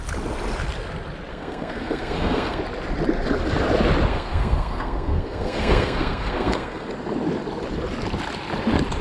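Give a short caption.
Small waves washing against a gravel and seaweed shoreline, with wind buffeting the microphone.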